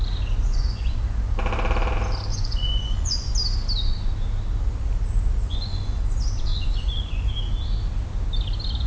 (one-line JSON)
{"title": "Cuckoo Lane, Headington, Oxford, UK - Woodpecker and DIY duet", "date": "2014-04-01 10:00:00", "description": "I was on my way to work when I noticed the sound of a Woodpecker up in the trees above the high wall to my left. Leant against the wall and listened to the woodpecker, then noticed that on the other side of the path, beyond the fence, someone was doing some sort of DIY. So you can hear on the one side the woodpecker and on the other side of the path, occasional hammerings and saw-rippings. You can also hear distantly the traffic of London Road; Crows; many other birds; and the occasional cyclist or walker using that path. It is a great path and I love walking on it. Often hear Robins, too.", "latitude": "51.76", "longitude": "-1.23", "altitude": "102", "timezone": "Europe/London"}